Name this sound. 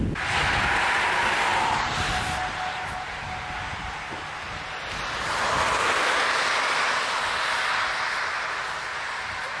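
road traffic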